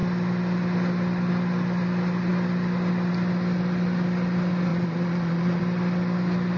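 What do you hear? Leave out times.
Panasonic inverter microwave oven running: a steady electrical hum with fan noise.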